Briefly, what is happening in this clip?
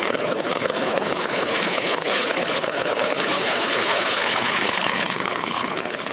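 Fireworks display.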